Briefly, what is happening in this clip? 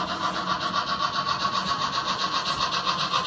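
On30 model steam train running along the track in a fast, even rhythm, growing louder as it approaches.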